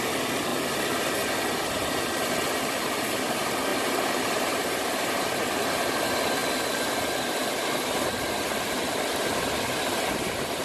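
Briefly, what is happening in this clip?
Small helicopter's turbine engine running at idle on the yacht's helipad, a steady, unbroken rush of noise with a faint high whine and no clear blade beat.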